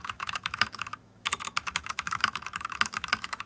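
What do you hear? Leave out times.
Fast touch-typing at about 100 words a minute on an LTC NB981 Nimbleback mechanical keyboard with red linear switches and two-layer foam: a dense, continuous run of keystrokes.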